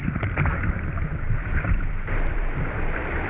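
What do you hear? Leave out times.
Whitewater rapids rushing around a kayak, with irregular paddle strokes and splashes as waves break over the boat. The sound is muffled, with a low rumble of water and wind buffeting the camera.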